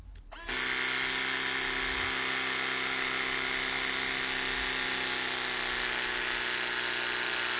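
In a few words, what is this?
cable cutter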